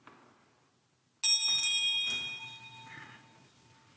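Sacristy bell struck once about one and a half seconds in, ringing with several high tones and one lower tone that fade away over about two seconds, signalling the start of Mass as the priest enters. A faint knock comes just after the start.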